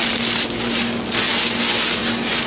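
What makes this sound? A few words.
plastic bag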